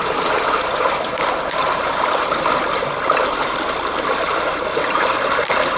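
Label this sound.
flood water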